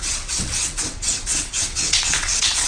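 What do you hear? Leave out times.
Aerosol spray can of clear coat being shaken.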